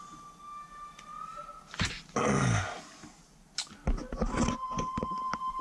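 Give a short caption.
A man clears his throat once.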